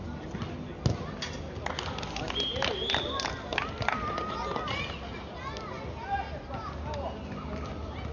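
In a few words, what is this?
whistle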